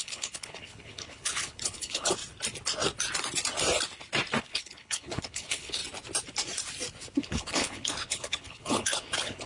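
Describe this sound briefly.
Two people eating close to the microphone: rapid, wet chewing and lip-smacking on flatbread and braised meat, with slurps from small glasses of sauce.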